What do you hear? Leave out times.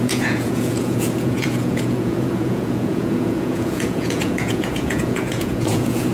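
Playing cards being handled and sorted in the hands, giving scattered faint light clicks and taps over a steady low room hum.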